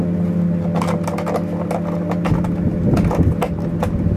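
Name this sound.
hose fittings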